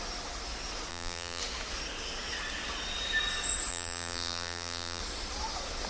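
Forest ambience: steady background noise with faint scattered bird calls. The loudest sound is a short high-pitched bird call about four seconds in.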